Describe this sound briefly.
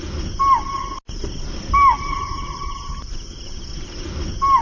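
A looped nature-ambience track.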